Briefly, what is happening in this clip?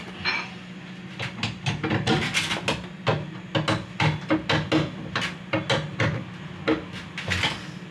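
Hand tools clicking and knocking against the motor bracket of a washing machine as the motor mount is tightened to tension the drive belt.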